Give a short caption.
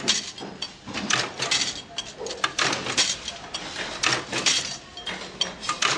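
Steel ball-bearing drawer slide rails clinking and clanking against each other and against a small bench press as they are assembled, a quick irregular run of sharp metallic knocks.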